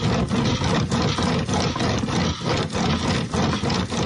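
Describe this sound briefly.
Worm castings being sifted by hand through a wooden-framed quarter-inch wire mesh screen.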